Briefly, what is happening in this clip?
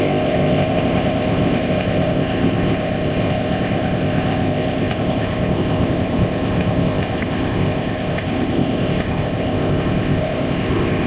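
Motor and propeller of a radio-controlled model aircraft running steadily in flight, a steady whine over wind rush, picked up by a camera mounted on the plane.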